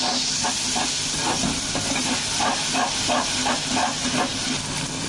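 Green chilli paste frying in hot oil with onions in a metal pot, hissing steadily, while a steel spoon stirs and scrapes through it in quick strokes, about three a second, which stop near the end.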